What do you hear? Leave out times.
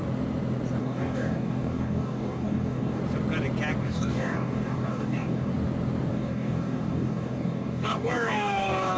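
Steady engine and tyre drone heard inside a vehicle's cabin while cruising on a highway.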